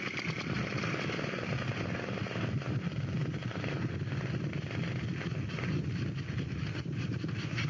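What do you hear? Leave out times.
Vintage motorcycle engines running steadily as the bikes ride past one after another.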